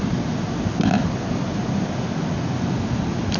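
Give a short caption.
Three short clicks and knocks.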